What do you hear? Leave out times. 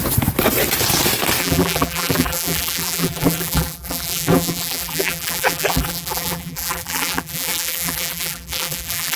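Cardboard shipping box being cut and torn open by hand: scratchy tearing and scraping, with irregular clicks.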